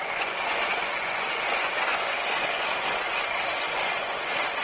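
A gouge roughing down a spinning blank of green wood on a treadle lathe: a steady scraping hiss of the cut.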